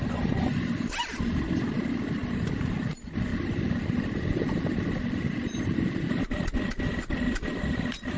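A motor runs steadily with a constant hum, and several sharp metallic clicks come in the last few seconds.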